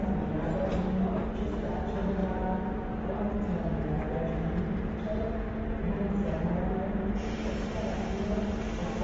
prague main station heard from a moderate distance. a train arrives and is then shut off for the night.
(SD702, BP4025)